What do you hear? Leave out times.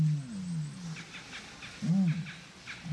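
An animal calling over and over.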